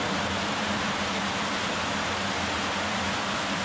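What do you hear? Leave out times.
The River Fleet pouring over a drop in a brick sewer tunnel and rushing along the channel: a loud, steady roar of falling water, with a faint low hum beneath it.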